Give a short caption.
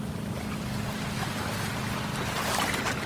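Open sea waves washing and splashing, swelling in four surges over a steady low rumble.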